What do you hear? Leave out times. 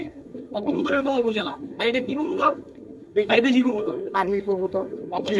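Domestic pigeons cooing steadily under men's conversation.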